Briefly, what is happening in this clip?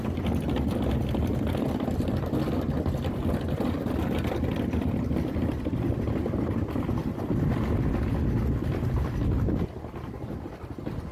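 Street traffic noise.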